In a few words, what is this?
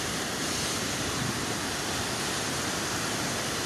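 river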